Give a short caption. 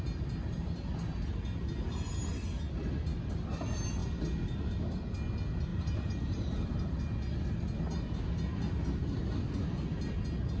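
Freight cars of a Union Pacific grain train, covered hoppers, rolling past at a grade crossing: a steady, loud rumble of steel wheels on rail. A thin high tone comes and goes above it.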